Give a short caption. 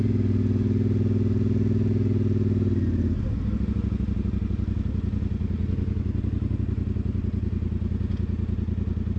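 Polaris Sportsman 850 ATV's engine with an MBRP exhaust running steadily on a trail ride.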